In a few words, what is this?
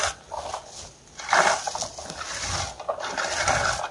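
berry picker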